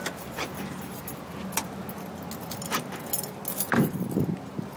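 Small clicks and jangling of keys and handling as someone climbs out of a car, with one loud thump about four seconds in as the car door swings shut, followed by a few smaller knocks. A car's repeating warning beep cuts off just as it begins.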